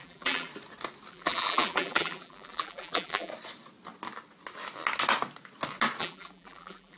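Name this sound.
packaging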